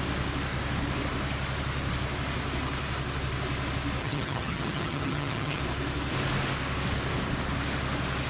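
Sightseeing boat's engine running steadily as a low, evenly pulsing hum, under a steady rush of water and wind noise.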